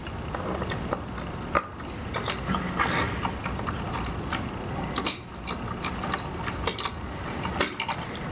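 Irregular light clicks and small knocks of a screwdriver and electrical connectors being worked free on a diaphragm pump's housing.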